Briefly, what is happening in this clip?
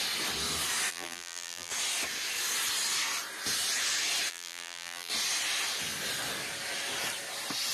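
Vacuum cleaner running, its hose nozzle sucking debris off a pen floor.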